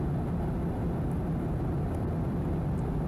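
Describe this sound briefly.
Steady cabin noise inside a Boeing 717 in flight: the low, even drone of its rear-mounted Rolls-Royce BR715 turbofan engines mixed with the rush of air along the fuselage, heard from a seat near the back.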